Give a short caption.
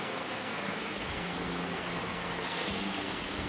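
Steady rushing noise with no clear events, like running water or wind on the microphone.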